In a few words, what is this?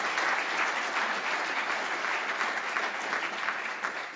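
applause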